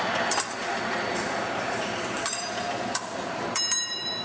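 Épée blades striking and clinking together: a few single metallic clinks, then a quick flurry of ringing blade contacts about three and a half seconds in, over a steady background hum.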